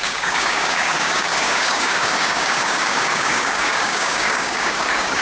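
Audience applauding, a dense steady clapping from a large hall full of people, starting the moment the talk ends and beginning to fade near the end.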